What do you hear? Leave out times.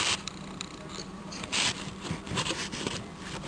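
Knife and fork cutting into a burrito on a plate.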